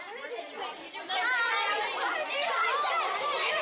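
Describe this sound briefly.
A crowd of children talking at once: overlapping chatter with no single voice clear.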